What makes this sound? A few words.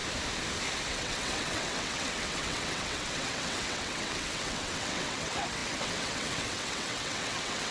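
waterfall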